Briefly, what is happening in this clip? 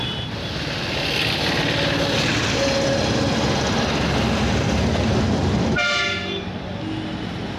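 Road traffic heard from a moving vehicle on a busy town road: engine and road rumble that grows louder for a while.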